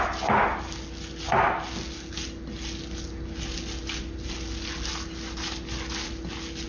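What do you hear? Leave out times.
Hands mixing chopped fish and herbs in a ceramic bowl.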